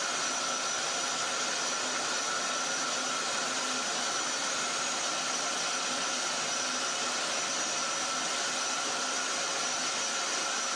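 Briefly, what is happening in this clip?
Steady rushing roar of a cement rotary kiln's burner flame firing, with constant high whistling tones above it.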